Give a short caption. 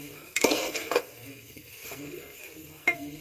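Metal spatula scraping and knocking against the inside of an aluminium pressure cooker while a thick curry is stirred, with a light sizzle of the food cooking.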